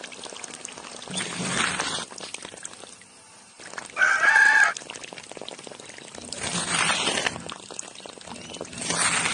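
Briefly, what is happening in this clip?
Water pouring and splashing in about six short bursts over a steady trickling hiss.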